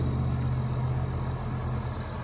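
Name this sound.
fire truck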